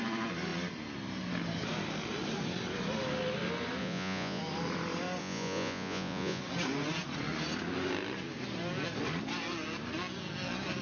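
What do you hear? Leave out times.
Several motocross dirt bikes racing, their engines revving up and falling off again and again, overlapping one another.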